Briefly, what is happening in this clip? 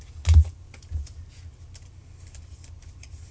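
Clear acetate trading cards handled in the hands: scattered light plastic clicks and ticks as the cards slide against one another.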